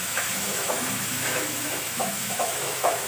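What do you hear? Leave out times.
Food sizzling steadily as it fries in a pan on a gas stove, a continuous hiss.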